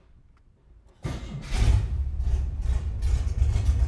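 Chevrolet Opala Diplomata's 4.1-litre straight-six running with no exhaust system fitted, starting up suddenly about a second in and then running loud and open with a strong low rumble.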